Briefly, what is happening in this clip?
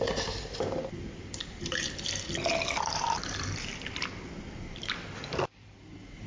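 Water poured from a plastic bottle into a cut-off plastic bottle holding a knife blade, splashing, its pitch rising briefly as it fills. A few knocks and clatters of plastic being handled come first.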